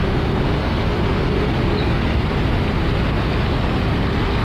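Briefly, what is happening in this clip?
Steady outdoor city background noise: a low, even rumble like distant road traffic, with no distinct events.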